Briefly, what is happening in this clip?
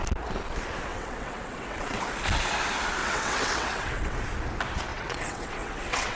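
Ice hockey skates scraping and carving across the ice, with wind rushing over the helmet-mounted camera's microphone. A few sharp clacks of sticks and puck come through.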